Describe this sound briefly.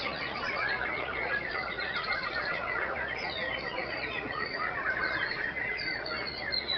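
Many caged songbirds singing at once in a contest: a dense, continuous tangle of overlapping chirps and trills.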